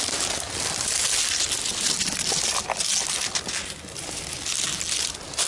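Dry crinkling and crunching of papery white bark and dry leaf litter, in irregular bursts, loudest right at the start.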